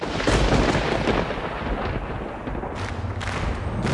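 A thunder-like rumble that starts suddenly, with a sharp crack, just after the start and then rolls on deep and noisy. Two more sharp cracks come near the end.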